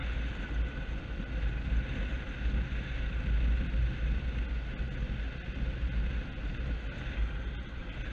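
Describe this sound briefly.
Engineless soapbox cart on a go-kart chassis rolling downhill on a concrete road: steady tyre and rolling noise with wind buffeting the microphone.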